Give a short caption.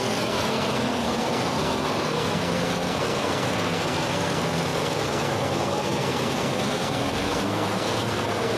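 Several demolition derby cars' engines running and revving hard, their pitch rising and falling as the cars push and ram each other in the dirt arena.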